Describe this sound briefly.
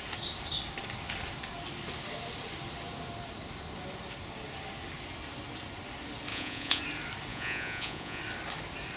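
Birds calling.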